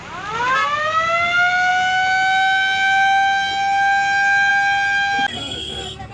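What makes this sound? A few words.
siren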